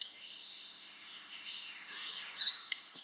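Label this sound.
songbird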